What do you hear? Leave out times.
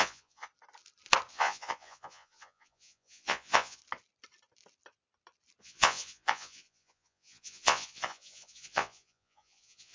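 A screwdriver hammered through the thin metal end of a tin can to punch holes.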